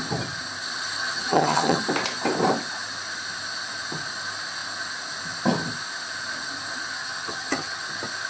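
Scattered knocks and light clatter of a stainless steel box grater being handled and set down on a plate on a wooden cutting board, over a steady hiss.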